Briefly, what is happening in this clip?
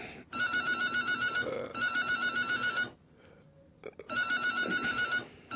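Telephone ringing with a trilling double ring.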